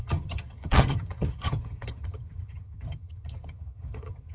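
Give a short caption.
Hand-tool work on an air handler's electrical box: scattered clicks, scrapes and knocks of a screwdriver on the breaker terminals and metal cabinet.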